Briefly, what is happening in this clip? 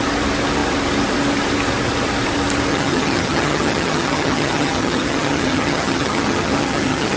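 Steady faint hum and hiss of background room noise, like a fan or appliance running, with one constant low tone and no distinct strokes or clicks.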